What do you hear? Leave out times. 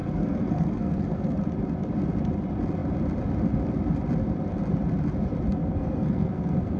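Airbus A321 jet engines and rushing airflow running steadily at climb power during the climb-out after takeoff, heard inside the cabin as a loud, even drone with a low rumble and a faint steady hum.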